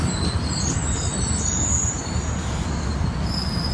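Amtrak passenger cars rolling past at close range: a steady low rumble of wheels on rail, with faint high wheel squeals coming and going.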